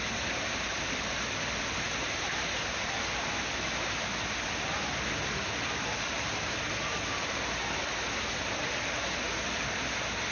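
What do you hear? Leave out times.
Steady rush of running water, like a waterfall, at an even level throughout.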